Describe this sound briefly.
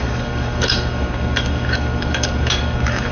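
Sharp metal clicks of open-end wrenches working the nut of an S&S Quickee adjustable pushrod as its top is turned out: a handful of scattered clicks.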